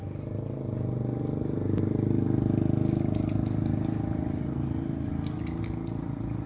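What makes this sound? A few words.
vehicle engine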